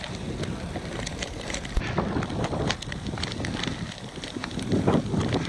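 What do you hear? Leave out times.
Wind buffeting the microphone of a bike-mounted action camera while riding a road bike on a wet, muddy lane, with tyres hissing on the wet surface and the bike rattling over the rough road.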